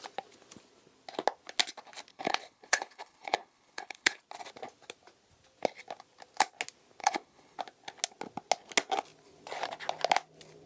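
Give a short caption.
Thin 32-ounce clear plastic cup crinkling and crackling in irregular sharp clicks as its hole is worked bigger.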